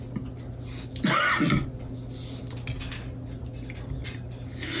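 A man coughs, a quick double cough about a second in, over a low steady hum; a few faint clicks follow.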